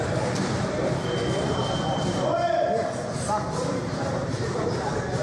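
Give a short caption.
Indistinct chatter of several people in a gym: a steady hubbub of voices with no clear words.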